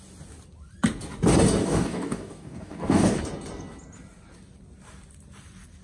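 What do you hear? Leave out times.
Oak firewood blocks being dragged across a pickup truck bed with a Fiskars hookaroon and dropped out.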